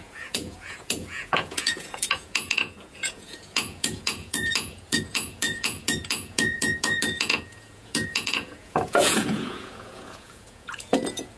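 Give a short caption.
Hand hammer forging an iron axe head on a steel block anvil.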